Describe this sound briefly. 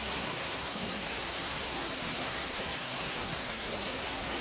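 Stäubifall, a powerful 100-metre single-drop waterfall.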